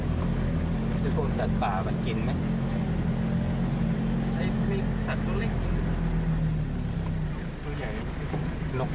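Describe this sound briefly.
A vehicle engine running steadily under load, heard from inside the cab as it drives over a rough, wet forest track, with a low, even drone and occasional short knocks and rattles.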